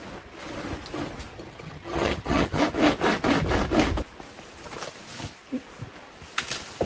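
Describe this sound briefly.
Flexible pocket pull saw, looped around a tree branch and pulled by its two handles, cutting through green wood in a quick burst of about ten back-and-forth strokes.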